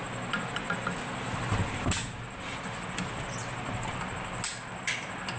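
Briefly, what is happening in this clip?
Sparse faint clicks and taps of pliers on the bolts and metal end cover of a domestic water pump motor as the nut bolts are loosened, with near silence between them.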